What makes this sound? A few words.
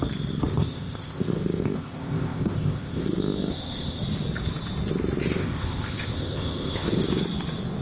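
cat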